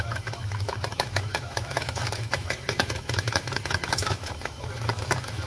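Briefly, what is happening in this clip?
Wire balloon whisk beating a thick cheese sauce in a plastic tub: quick, irregular clicking and scraping of the wires against the tub sides. A steady low hum runs underneath.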